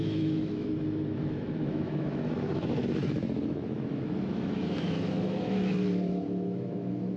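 Racing motorcycle engines running steadily as bikes ride down the pit lane at pit-lane speed. A pit-lane warning beeper, which sounds when a rider enters the pit lane, beeps briefly at the very start.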